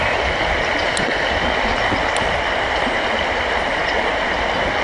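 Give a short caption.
Shallow river water running over pebbles.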